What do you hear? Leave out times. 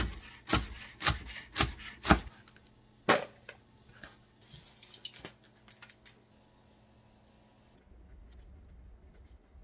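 Aluminium foil crinkling and crackling as roasted broccoli is handled on it and tipped into a plastic bowl.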